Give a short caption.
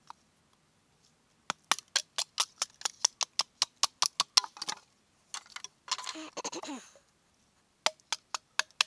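Green bamboo being chopped and split with a blade.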